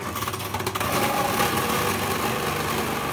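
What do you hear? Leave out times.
Electric kitchen appliance motor grinding Parmesan cheese.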